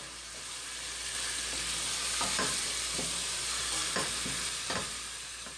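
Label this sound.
frying onions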